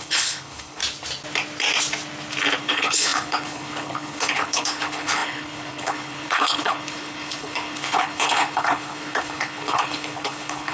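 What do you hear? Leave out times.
Irregular clicks, taps and scrapes of hand tools prying plastic fasteners out of a golf cart's rubber floor mat, with small clatters of plastic and metal.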